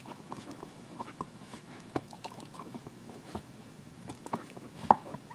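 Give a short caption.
Young border collie chewing and mouthing her ball.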